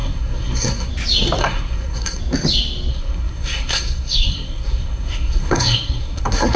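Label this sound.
bird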